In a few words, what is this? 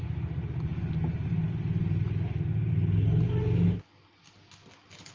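singeing feathers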